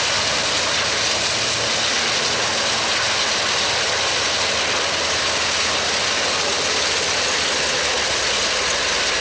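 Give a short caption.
Truck-mounted Giant wood chipper running under load, chipping logs fed in by its crane and blowing the chips out of its discharge spout: a loud, steady, unbroken mechanical din.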